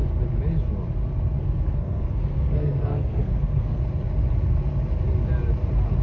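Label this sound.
traffic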